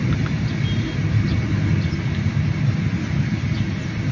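Low, steady outdoor background rumble with no speech.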